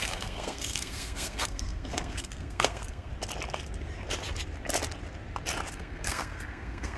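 Footsteps crunching on loose gravel, an irregular series of short crunches about two a second, over a low steady rumble.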